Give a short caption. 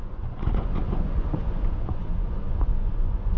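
Car cabin noise while driving.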